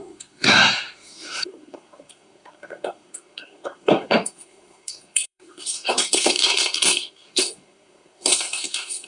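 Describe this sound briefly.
Hands reassembling a Hitachi G18DSL cordless angle grinder: irregular clicks, taps and knocks of the aluminium gear head, screws and screwdriver.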